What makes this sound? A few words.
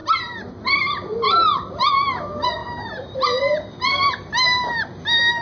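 puppy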